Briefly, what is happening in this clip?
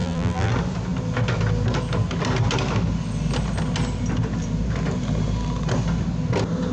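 Foton crawler excavator's diesel engine running under load while it digs, with repeated sharp knocks and clanks from the bucket and soil.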